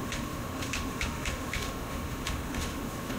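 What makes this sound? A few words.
computer clicks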